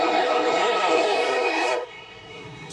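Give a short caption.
Air horn of GP11 diesel locomotive 310 blowing the grade-crossing signal: two long blasts, a short one and a final long one, as it approaches a road crossing. The locomotive's low rumble carries on between the blasts.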